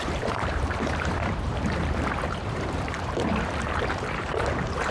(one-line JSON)
{"title": "赤馬漁港, Xiyu Township - In the dock", "date": "2014-10-22 14:37:00", "description": "In the dock, Waves and tides\nZoom H6 +Rode NT4", "latitude": "23.58", "longitude": "119.51", "altitude": "8", "timezone": "Asia/Taipei"}